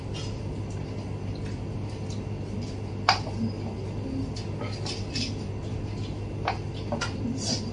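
Scattered light clinks and taps of stainless-steel plates as people eat by hand, with one sharper clink about three seconds in, over a steady low hum.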